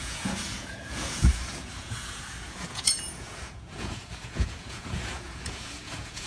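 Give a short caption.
Scattered light knocks and handling noises from work on a belt-drive blower.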